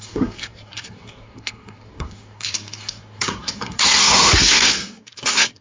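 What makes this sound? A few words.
impact wrench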